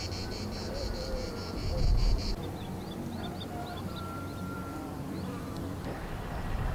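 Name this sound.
insects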